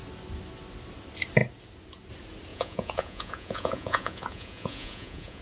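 Plastic chopsticks stirring and picking at saucy cheese tteokbokki in a tray: soft wet clicks and squishes, with one sharper click about a second in and a run of small clicks a second later.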